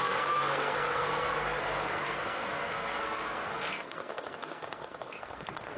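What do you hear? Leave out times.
Road traffic: a vehicle passes as a steady rush of tyre and engine noise with a faint, slowly rising whine.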